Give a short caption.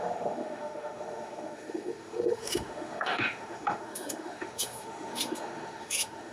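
KitchenAid stand mixer running on its lowest speed with the grinder and sausage-stuffing attachment.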